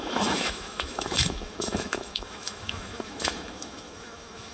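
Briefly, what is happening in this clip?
A horse grazing: scattered small tearing and crunching sounds as it crops and chews grass.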